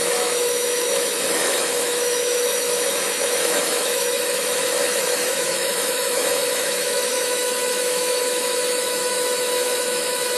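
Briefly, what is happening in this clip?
Electric hand mixer running steadily with a motor whine as its beaters work through cake mixture in a stainless steel bowl.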